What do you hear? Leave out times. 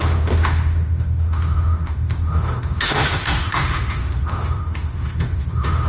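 Small metallic taps and clicks from hands fitting the rear Tektro hydraulic disc brake caliper on a fat-tire e-bike.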